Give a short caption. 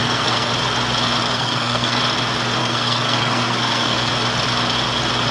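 Movie projector running: a steady mechanical whir with a low hum and a high whine, unchanging throughout.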